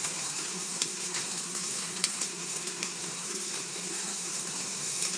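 Fried rice sizzling on a hibachi steel griddle, with scattered sharp clicks of a metal spatula tapping and scraping the griddle as the chef turns the rice. A steady low hum runs underneath.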